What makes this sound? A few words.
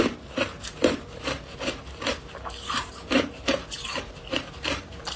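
ice chewing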